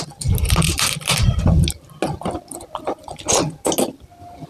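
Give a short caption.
Close-miked chewing and crunching of fried fish head, eaten by hand.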